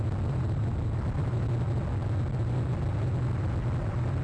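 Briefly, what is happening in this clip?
A loud, steady low rumble with a fainter hiss above it, unchanging throughout.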